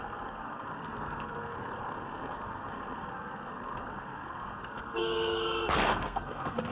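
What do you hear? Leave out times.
Steady road and engine noise heard from inside a moving car.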